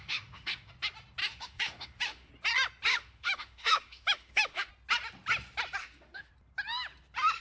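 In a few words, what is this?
dhole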